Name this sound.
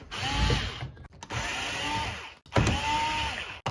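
cordless drill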